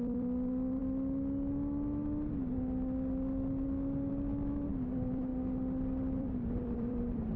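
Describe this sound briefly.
Benelli 600i motorcycle's inline-four engine accelerating.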